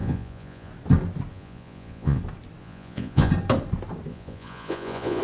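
Brined cucumbers knocking against each other and a plastic colander in a stainless steel sink, a handful of short knocks about a second apart. Near the end the kitchen faucet comes on and water starts running into the sink.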